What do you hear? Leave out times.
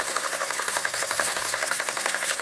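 Clevedon model steam engine running at a steady speed.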